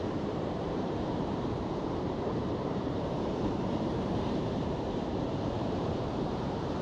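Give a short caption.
Ocean surf washing onto the shore, a steady rush that swells a couple of times as waves break, with wind on the microphone.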